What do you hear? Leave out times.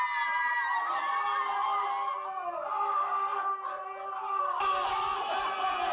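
A group of women screaming with excitement in long, high shrieks.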